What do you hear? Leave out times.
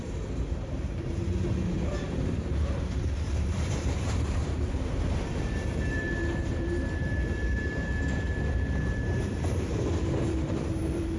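Empty coal hopper cars of a freight train rolling past with a steady rumble and wheels clacking over the rail joints. Faint wheel squeals come through now and then.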